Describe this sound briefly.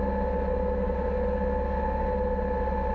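Deutz 6206 tractor's air-cooled diesel engine running steadily under load while it drives a Fella mower cutting tall grass, at an even engine speed throughout.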